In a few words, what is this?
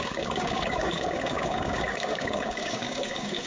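water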